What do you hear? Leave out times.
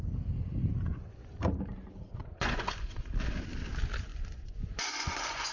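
Dry dog kibble scooped by hand from a plastic bin and poured into a stainless steel bowl.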